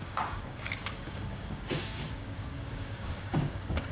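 Hand tools clicking, scraping and knocking against the hard casing of a Bluetooth speaker being worked open, with several sharper knocks among the irregular clatter.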